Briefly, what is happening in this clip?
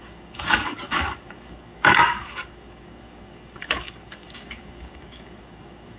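Vegetables being grated on a metal box grater.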